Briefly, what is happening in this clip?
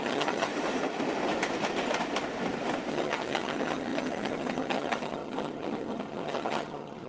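BR Standard Class 9F 2-10-0 steam locomotive passing with a train, growing louder as it approaches.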